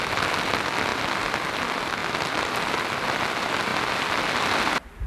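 Steady rain falling on a camping tarp overhead and the ground around it. It cuts off suddenly about five seconds in, leaving a low rumble.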